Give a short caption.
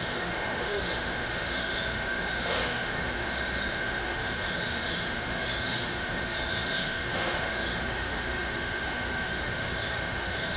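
Birds chirping in short, quick runs of high chirps, over steady background noise with a constant high-pitched tone. A couple of faint knocks come through.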